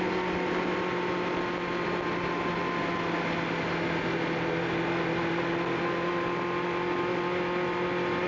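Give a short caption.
Motorcycle engine running steadily at cruising speed under heavy wind rush.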